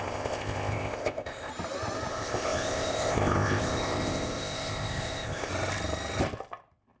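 Cordless drill spinning an adjustable hole cutter through a drywall ceiling: motor whine and the blades scraping through sheetrock, easing off briefly about a second in, then running again with the pitch rising and settling before stopping abruptly about six seconds in. A couple of short knocks follow near the end.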